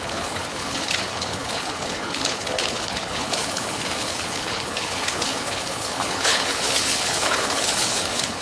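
House fully involved in fire, burning with a steady hiss and scattered crackles and pops. There is a sharper crack about six seconds in, followed by a denser hiss.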